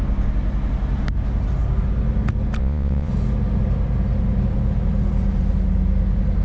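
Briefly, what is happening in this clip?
Scania S500 truck's diesel engine running steadily at low revs, heard from inside the cab.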